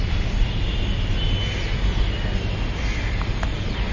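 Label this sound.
outdoor ambience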